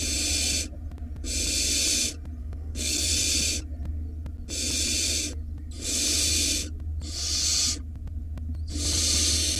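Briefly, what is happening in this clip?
Barn owl nestlings' begging calls.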